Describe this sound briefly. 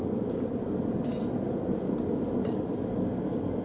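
Propane gas forge burner running with a steady rush.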